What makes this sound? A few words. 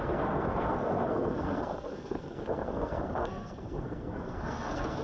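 wind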